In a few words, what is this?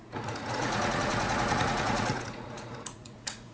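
sewing machine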